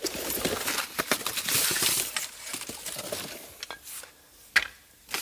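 Metal tools being handled and taken from their box: a run of clinks and knocks over rustling, with one sharper clack near the end.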